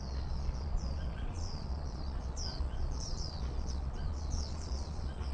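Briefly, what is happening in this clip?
Many small birds chirping continuously, quick high chirps overlapping one another, over a steady low background rumble.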